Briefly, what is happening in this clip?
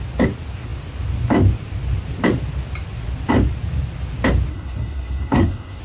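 3D-printed plastic pendulum clock ticking.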